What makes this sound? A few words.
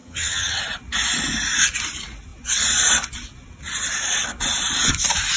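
marker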